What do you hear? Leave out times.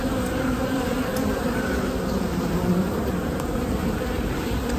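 Honeybees humming steadily on the combs of an opened hive super.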